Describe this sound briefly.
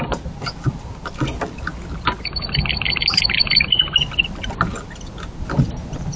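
Barn owls in a nest box.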